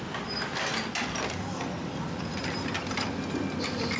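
Scattered metal clanks and knocks from a heavy axle housing being handled, over a steady low hum of workshop background noise.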